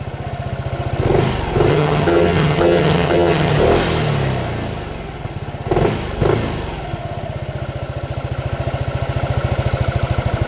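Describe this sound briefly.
Zontes M125 scooter's 125 cc liquid-cooled single-cylinder engine idling, recorded at the exhaust. It is revved repeatedly with quick throttle blips, in a few bunches, and drops back to a steady idle between them.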